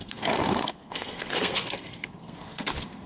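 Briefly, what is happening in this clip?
Garden-hose spray nozzle spraying water onto tumbled jasper stones in a plastic colander, in two bursts of hissing spray.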